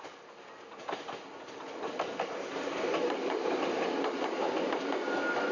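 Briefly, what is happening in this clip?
Hakone Tozan Railway electric train passing close by.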